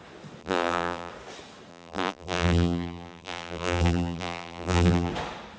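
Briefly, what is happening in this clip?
Karate kata performed on a wooden dojo floor.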